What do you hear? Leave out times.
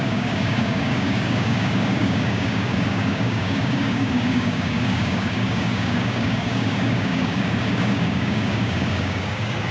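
Steady rush of wind and water aboard a sailing catamaran going to windward in about 20 knots of wind. The low rumble is hull and waves, with wind hiss over it.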